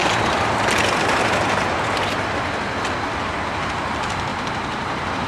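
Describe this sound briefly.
Two Aurizon 2300 class diesel locomotives working a loaded coal train heard at a distance: a steady rumble of engines and wagons mixed with road traffic. A thin high tone comes and goes, and a few sharp clicks stand out.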